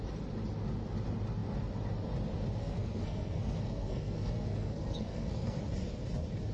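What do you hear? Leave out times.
WDG3A diesel-electric locomotive, with its ALCO diesel engine, running and growing louder as it draws near and passes at low speed.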